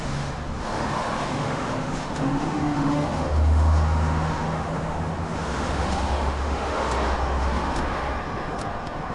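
Road traffic: a steady low engine hum with noise that swells and fades a few times as cars pass, and scattered light clicks.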